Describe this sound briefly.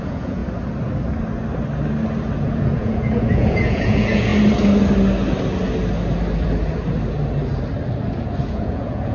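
Street traffic passing.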